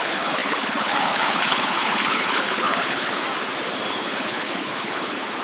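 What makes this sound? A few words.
ambient noise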